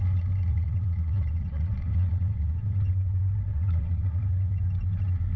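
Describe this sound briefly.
Honda Talon 1000 side-by-side's engine running at a steady pace as it drives down a rough dirt trail, with a few brief knocks and rattles from the bumpy ground.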